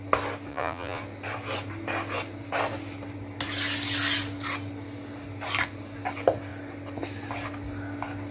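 A spatula stirring and scraping a thick cornstarch-and-coconut-milk pudding batter around a nonstick pan, in short repeated scrapes with one longer scrape near the middle. A steady low hum runs underneath.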